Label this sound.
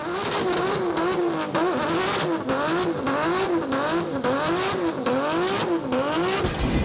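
car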